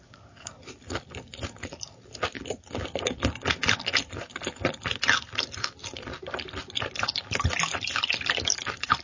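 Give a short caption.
Close-miked wet chewing of raw silver pomfret sashimi.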